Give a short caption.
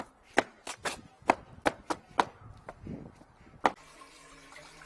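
Footsteps of work boots on concrete: a run of sharp, uneven knocks and scuffs.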